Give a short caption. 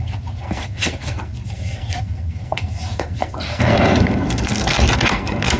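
Keys jangling on a key ring while a deadbolt is locked with a key.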